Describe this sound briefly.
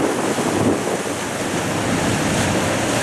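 Rough sea waves breaking and washing over rocks along a sea wall. Strong wind buffets the microphone, giving a loud, continuous rush that swells and eases.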